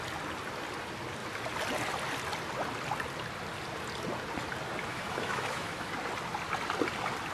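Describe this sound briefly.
Shallow gravel-bed creek running steadily, with a few short, louder splashes from the water.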